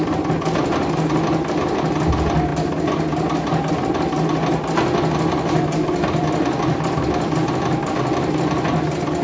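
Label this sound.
embroidery machine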